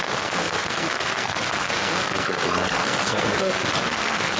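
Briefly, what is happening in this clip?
Steady rain, a dense even hiss flecked with fine drop ticks, pattering on the canopy overhead.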